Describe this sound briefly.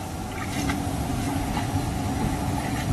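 Black bear wading through a shallow creek, the water splashing and sloshing in short bursts with its steps over the steady rush of the stream.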